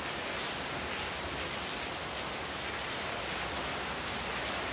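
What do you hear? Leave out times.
Heavy rain falling steadily, with runoff pouring off a roof edge and splashing onto a wet courtyard floor.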